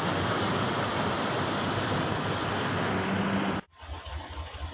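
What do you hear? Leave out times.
Heavy diesel engine of a crawler bulldozer running steadily while hitched to a logging truck.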